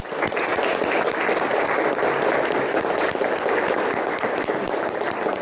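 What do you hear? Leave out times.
Audience applause.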